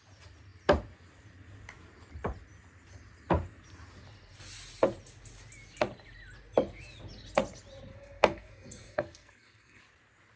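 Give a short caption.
A series of about nine sharp knocks and taps from pastry-making on a wooden table, irregularly spaced. Small birds chirp faintly in quick runs behind them.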